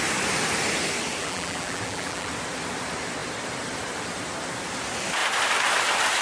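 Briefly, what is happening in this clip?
Hurricane wind and rain as a steady, even rushing hiss.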